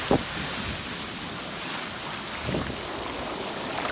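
Ocean surf washing in on a beach, a steady rush of waves and foam, with wind buffeting the microphone and two brief gusts, one just after the start and one late.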